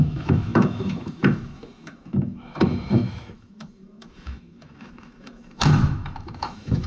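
Scattered clicks and knocks of a deep socket and needle-nose pliers working on the mounting pegs of a front-loading washer's shock absorber, with one louder thunk about five and a half seconds in.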